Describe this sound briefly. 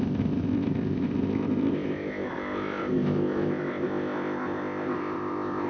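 Off-road ATV engine revving hard while churning through deep mud.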